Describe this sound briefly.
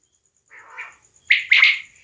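Female quail calling.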